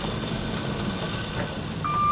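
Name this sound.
dump truck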